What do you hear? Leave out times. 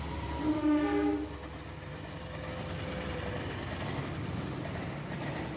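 Diesel-hauled passenger train running past on the rails, with a steady rumble of engine and wheels.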